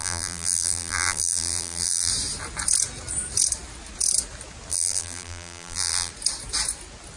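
Ratchet wrench clicking in short bursts, about one every three-quarters of a second, as it is swung back and forth to back out a transmission pan bolt.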